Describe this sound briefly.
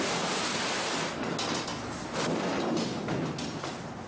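Foam liner being pulled and lifted out of a Sportspal aluminum canoe hull: scraping and rustling against the metal.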